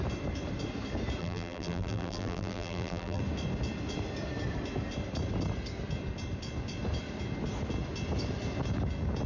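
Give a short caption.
Union Pacific double-stack intermodal container cars rolling past at close range.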